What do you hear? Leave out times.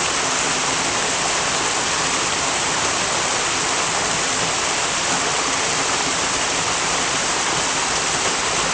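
Small wild stream flowing: a steady, even rush of water with no breaks.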